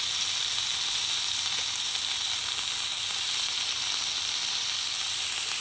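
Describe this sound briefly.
Slices of raw pork frying in a hot nonstick pan.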